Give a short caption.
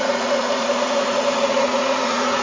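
Large hair dryer running on the cool-air setting at medium fan speed: a steady motor hum with rushing air.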